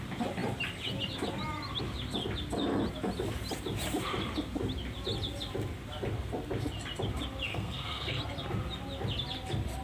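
Chicks peeping rapidly and continuously in short high cheeps. A broody hen clucks once at the start and again about one and a half seconds in.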